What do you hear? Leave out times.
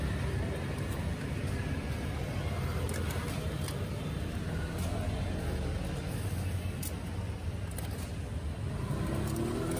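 Steady rumble of road traffic with faint voices in the background. A few sharp clicks sound now and then.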